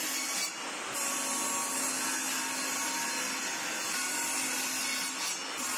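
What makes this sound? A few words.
table saw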